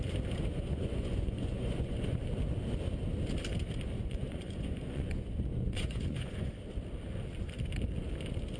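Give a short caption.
Wind rushing over a helmet-mounted camera's microphone, mixed with the rumble and rattle of a mountain bike rolling fast down a dirt trail.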